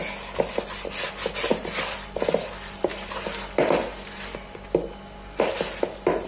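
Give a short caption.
A hand kneading and squeezing soft, slightly sticky sfenj dough in a plastic mixing bowl.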